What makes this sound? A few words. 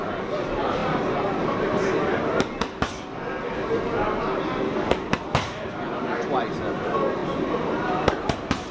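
focus mitts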